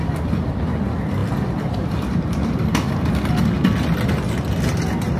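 City street ambience: a steady low rumble of traffic, with scattered light clicks and one sharper click about two and a half seconds in.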